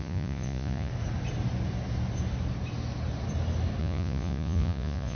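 Small birds chirping in the trees, quick high falling notes repeating a little more than once a second, over a steady low rumble of city traffic.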